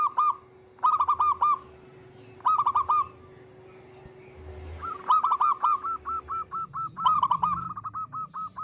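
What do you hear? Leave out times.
Zebra dove (perkutut) cooing: about ten runs of fast staccato notes, all at the same pitch.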